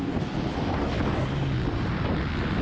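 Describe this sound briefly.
Motocross bike engine at close range, revving hard under the rider with its pitch climbing and wavering.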